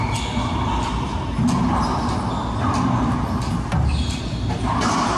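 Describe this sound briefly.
Racquetball being played.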